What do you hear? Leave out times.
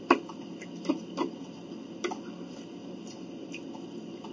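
Eating sounds at the table.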